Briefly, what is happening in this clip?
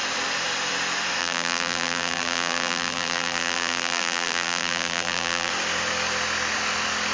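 Reciprocating saw with a bi-metal metal-cutting blade sawing steadily through thick angle steel, about 4 mm thick.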